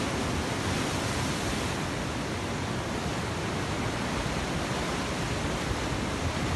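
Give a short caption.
Sea surf breaking and washing over coastal rocks.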